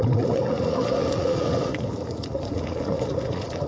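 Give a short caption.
Underwater ambience on a coral reef.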